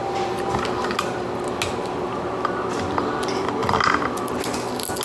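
Shellfish shells being cracked and pulled apart by hand: a scatter of sharp crackles and snaps, loudest in a cluster about four seconds in. A faint steady hum runs underneath.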